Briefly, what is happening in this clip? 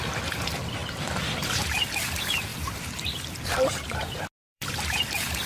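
Water sloshing and trickling, with scattered small splashes and a couple of short voice-like calls.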